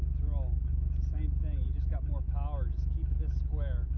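A man talking over a loud, steady low rumble.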